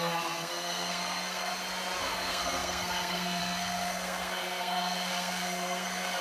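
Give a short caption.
DeWalt random orbital sander running on a wooden board as it is worked slowly across the surface. It gives a steady motor hum with several higher, constant tones over it.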